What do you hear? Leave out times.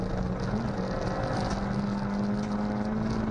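Ford Fiesta R2 rally car's engine heard from inside the cabin at racing pace on a gravel stage.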